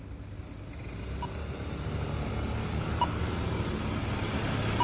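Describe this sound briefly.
Pedestrian crossing push button's audible signal.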